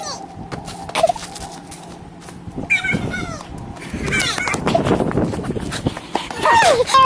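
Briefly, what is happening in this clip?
Teenage voices yelling and squealing in short wordless bursts.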